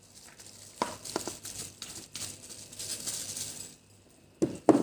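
Chopped celery tipped from a bowl onto vegetables in a plastic bowl: light rustling and scattered taps, with a few louder knocks near the end.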